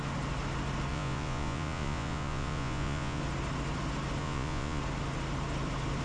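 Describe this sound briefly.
Helicopter engine and rotors running steadily: a constant low hum over an even rush of noise, with no change in pitch or level.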